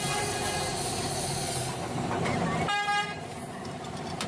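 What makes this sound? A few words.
vehicle horn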